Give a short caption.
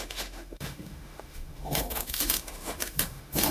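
Scissors snipping through tissue paper along the edge of a cardboard box.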